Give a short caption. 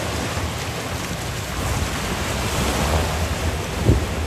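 Wind on the microphone over surf on the beach.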